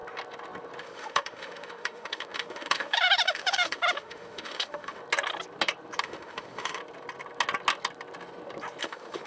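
Metal tabs of a painted VW Beetle dash speaker grille being bent over behind the dashboard: a run of irregular sharp metallic clicks and taps, with a brief squeaking scrape about three and a half seconds in.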